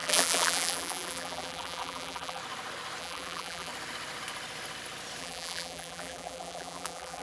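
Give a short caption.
Hooked sazan (wild common carp) splashing at the surface as it is played on a rod.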